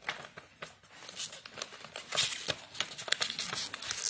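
Printed paper label crinkling and rustling as it is pressed and folded by hand over the top of a cardboard fireworks cake, a run of short crackles that is busiest in the second half.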